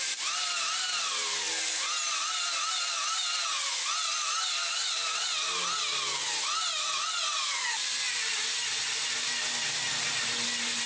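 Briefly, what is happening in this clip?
Electric hand planer whining as it shaves a curved wooden rail, its pitch sagging under load on each pass and recovering.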